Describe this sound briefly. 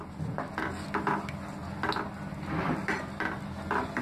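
Wooden spatula stirring and scraping hot milk in a dark non-stick kadai, in a run of short, irregular strokes against the pan, over a steady low hum. The milk is being stirred as it is reduced and thickened, with saffron and cardamom powder just added.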